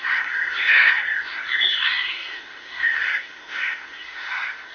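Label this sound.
birds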